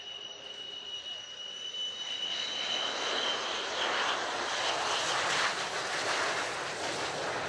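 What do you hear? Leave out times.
Twin J79 turbojets of an F-4EJ Kai Phantom II on landing approach. A steady high-pitched whine comes first.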